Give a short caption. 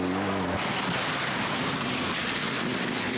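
Rally cars at full speed on a tarmac special stage.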